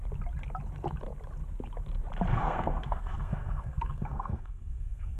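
Underwater river sound picked up by a submerged camera: a steady low rumble with scattered clicks and crackles, and a short rushing swell about two and a half seconds in.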